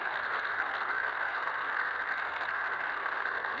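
An audience applauding steadily in a hall after a line in a speech.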